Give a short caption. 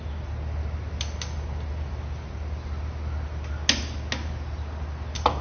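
A torque wrench and its ratchet head clicking as a belt tensioner bolt is tightened to 43 foot-pounds. About seven short, sharp metallic clicks come at uneven intervals.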